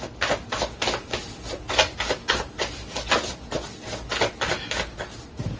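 Tarot cards being shuffled by hand: a continuous run of quick, crisp flicks, several a second.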